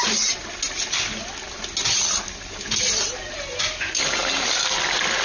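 Steel spatula scraping and clinking against a metal wok as okra and fish curry is stirred: irregular scrapes about once a second, with the curry sizzling underneath.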